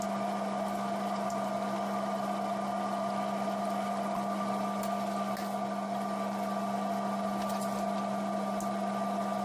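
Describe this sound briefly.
A kitchen fan motor humming steadily at one pitch.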